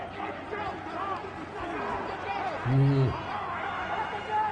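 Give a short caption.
Several voices shouting over one another at ringside during a kickboxing exchange, with scattered thuds of punches and kicks landing.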